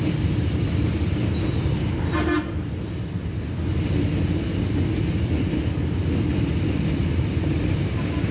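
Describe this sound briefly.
Long freight train rolling by, a steady heavy rumble of wheels on the rails, with a locomotive horn sounding over it.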